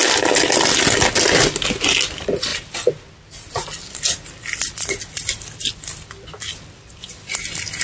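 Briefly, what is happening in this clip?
Plastic bags being handled.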